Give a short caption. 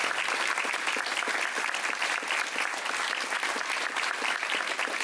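Audience applauding in a hall: it breaks out all at once after near silence and carries on steadily.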